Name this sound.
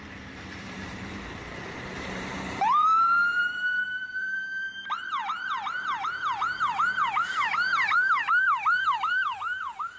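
siren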